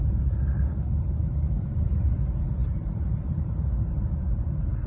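A steady low rumble, with a couple of faint light clicks about a half and two and a half seconds in.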